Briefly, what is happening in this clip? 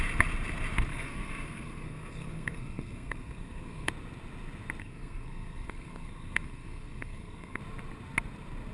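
Steady motorcycle-riding noise in town traffic: engine and wind rumble on the camera.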